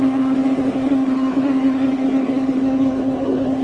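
Makino A51 horizontal machining center running under power, a steady hum with one strong low tone and fainter higher tones above it.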